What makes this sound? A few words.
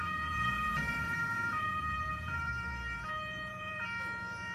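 police siren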